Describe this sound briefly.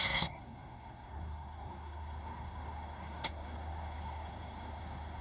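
Electric grinding-wheel blade sharpener running with a steady hum.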